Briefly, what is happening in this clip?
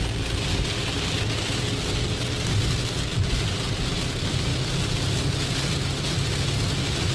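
Heavy rain falling on a moving car's windshield and roof, heard from inside the cabin, over the low steady hum of the car driving.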